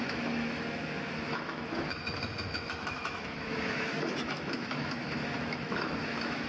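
Demolition excavator's diesel engine running steadily under working load, with a run of sharp cracks and clatters of breaking masonry and falling debris from about one and a half to four and a half seconds in.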